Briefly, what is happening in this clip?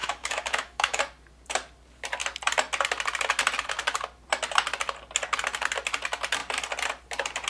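Computer keyboard typing in quick runs of keystrokes.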